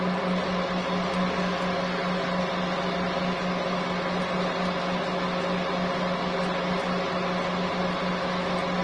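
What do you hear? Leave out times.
A steady machine hum: a low drone with fainter higher tones over an even hiss, unchanging throughout.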